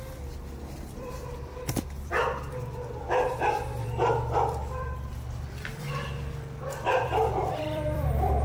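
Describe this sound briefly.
Short, sharp animal barks and yips in several clusters, over a steady low hum.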